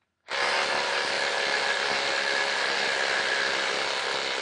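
Cordless impact drivers, a DeWalt DCF850 and a Bosch GDX18V-1800 Freak, hammering steadily as they back long 1/2-inch lag bolts out of a wood block. The noise starts suddenly about half a second in.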